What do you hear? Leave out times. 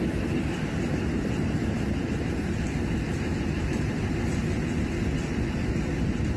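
Train locomotive running along the line, a steady drone of engine and rail noise.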